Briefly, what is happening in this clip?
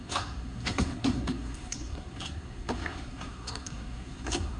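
Clear slime being pressed and squished by hand on a tabletop, giving short irregular clicks.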